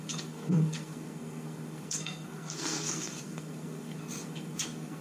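Eating sounds: a wooden spoon stirring in a glass bowl of saucy food, giving a few light clicks against the glass, with soft wet mouth sounds around the middle. There is a short low vocal sound just under a second in, over a steady low hum.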